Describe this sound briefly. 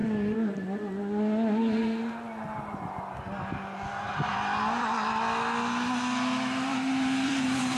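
Rally cars accelerating hard through corners on a tarmac stage, one after another. The engine note climbs and drops repeatedly as the drivers rev up, lift off and change gear.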